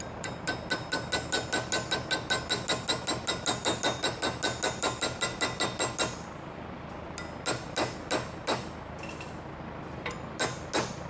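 Hammer tapping a sheet-metal patch panel to form a rolled edge: a quick, steady run of about four to five ringing blows a second for some six seconds, then a few slower, spaced single taps.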